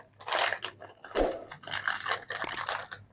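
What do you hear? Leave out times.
Plastic chocolate-bar wrapper crinkling and tearing in irregular bursts as fingers peel it open, over a faint low hum.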